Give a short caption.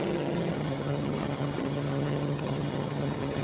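F-35 fighter jets' turbofan engines running on deck as the jets taxi: a steady jet roar with a high whine.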